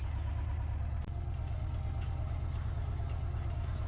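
Yamaha Stratoliner's 1,900 cc air-cooled V-twin idling steadily, just started. A single sharp click comes about a second in.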